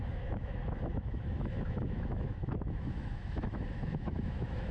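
Heavy wind buffeting the microphone of a camera on a road bike riding at speed: a loud, steady rumble with crackles.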